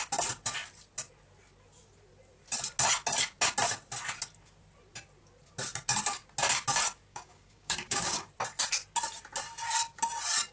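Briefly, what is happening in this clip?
Metal spoons scraping and clinking against a stainless steel mixing bowl as sauced pasta is scooped out, in several bursts of quick scrapes with short pauses between.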